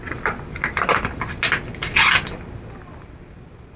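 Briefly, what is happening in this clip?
Hands handling a small object.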